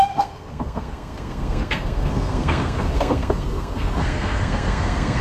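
Narrow-gauge steam train running along the line, heard from an open coach: a steady low rumble from the wheels and coach, with a few faint clicks, growing a little louder after the first second or two.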